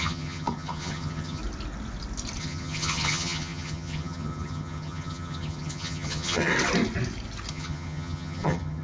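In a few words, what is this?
face rinsing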